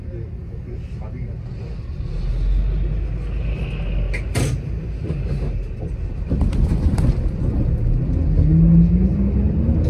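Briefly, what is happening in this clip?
Interior sound of a city express bus under way.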